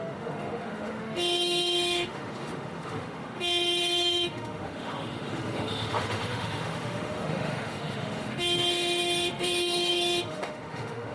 Police Colony, Sector, Rama Krishna Puram, New Delhi, Delhi, India - 05 Horny TukTuk
Recording from inside a TukTuk - regular ride on a busy street.
Zoom H2n + Soundman OKM